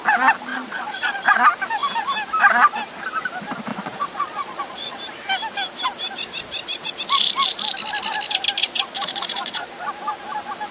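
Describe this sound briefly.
A flock of wild geese, greater white-fronted geese among them, calling in irregular overlapping bursts of honks.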